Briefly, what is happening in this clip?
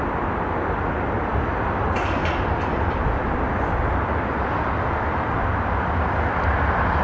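Steam train approaching, a steady rumble that grows slowly louder.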